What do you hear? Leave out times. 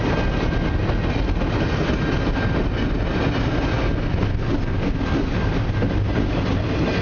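Double-stack intermodal well cars loaded with containers rolling past close by: a steady rumble of steel wheels on rail that holds constant throughout.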